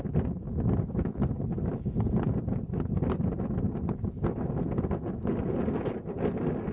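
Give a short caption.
Wind buffeting the camera's microphone: a gusty, rumbling roar with frequent crackling pops.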